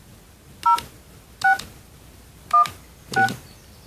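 LG GS101 mobile phone keypad tones: four short two-tone beeps at uneven intervals, one for each digit keyed in.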